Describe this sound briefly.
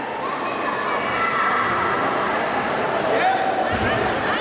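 Many voices shouting and calling out in a large hall, with a few sharp thuds as pencak silat fighters strike and throw each other onto the mat.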